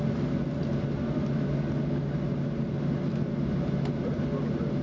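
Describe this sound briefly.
Cabin noise of a Boeing 737-800 on the ground after landing, heard from a window seat over the wing: the CFM56-7 engines running at low taxi power as a steady, even drone with a deep hum.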